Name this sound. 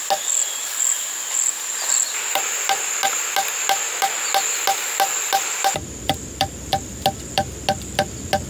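chopping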